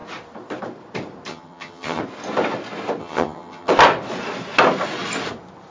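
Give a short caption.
Homemade wooden-plank roll-up door sliding along its wooden tracks as it is pulled down by a strap: irregular wooden knocks and rubbing.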